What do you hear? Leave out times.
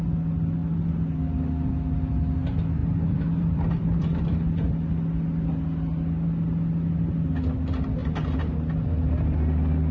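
Bobcat E45 mini excavator's diesel engine running steadily while the boom and bucket are worked.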